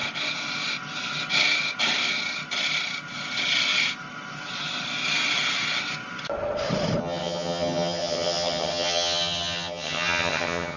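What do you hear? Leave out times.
A turning tool cutting into a spinning wooden blank on a lathe: a continuous scraping hiss of shavings peeling off, broken by brief pauses.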